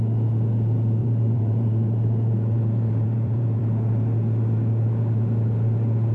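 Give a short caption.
Cabin noise inside a Pilatus PC-12 in flight: its single Pratt & Whitney PT6A turboprop and propeller make a steady drone with a strong low hum, over a constant rush of air.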